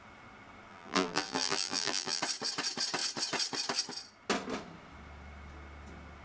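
Coffee beans rattling fast inside a lidded saucepan as it is shaken over a gas burner, for about three seconds, then a clatter as the pan is set back down on the stove grate. The beans are partway through a pan roast, before first crack.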